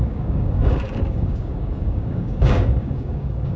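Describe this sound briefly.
Funicular cable car running downhill.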